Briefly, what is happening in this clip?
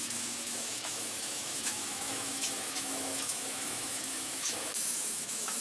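Aerosol can of Deft clear spray lacquer hissing in repeated passes.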